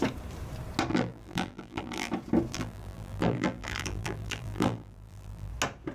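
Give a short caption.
Hand ratchet wrench with an extension clicking in quick runs, with short pauses between runs, as it backs out the 10 mm bolts of the cowl top panel.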